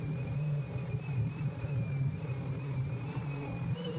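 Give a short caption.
Corded detail sander with a triangular pad sanding a black walnut leg frame.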